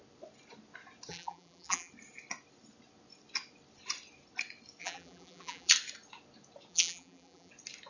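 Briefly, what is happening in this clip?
A person chewing a mouthful of cheeseburger: faint, irregular small clicks and crackles of the mouth working.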